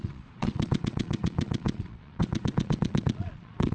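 M2 .50 caliber heavy machine gun firing three bursts of rapid, evenly spaced shots, about ten a second, with short pauses between bursts.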